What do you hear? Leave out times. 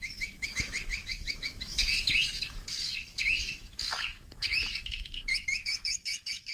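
Swiftlet lure call: recorded swiftlet twittering played from a swiftlet house to draw the birds in, a fast, even train of high chirps that keeps repeating with a couple of short breaks.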